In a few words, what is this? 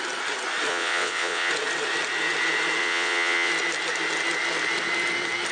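electric tiller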